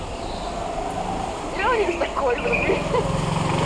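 Go-kart engines running on the track, a steady low drone that grows a little louder in the second half, with faint voices over it.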